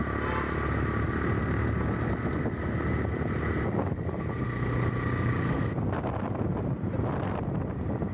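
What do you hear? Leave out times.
Steady road noise of a moving vehicle in traffic, with engine and a heavy low rumble.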